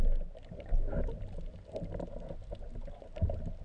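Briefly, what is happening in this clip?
Underwater noise heard through a GoPro's waterproof housing: a steady low rumble of moving water, with many scattered clicks and knocks.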